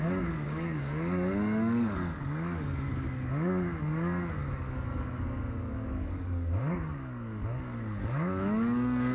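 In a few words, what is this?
snowmobile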